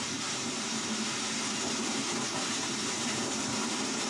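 Small brass camping stove burning with a steady hiss from its burner, growing slightly louder.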